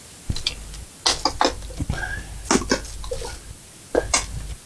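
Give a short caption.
Scattered clicks, knocks and light rustling of objects being handled and moved about while someone rummages for a charger, with short quiet gaps between.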